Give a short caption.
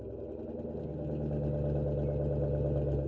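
A 2003 Mustang Cobra's supercharged 4.6 L V8 runs through an SLP Loudmouth cat-back exhaust. Just after starting it idles steadily.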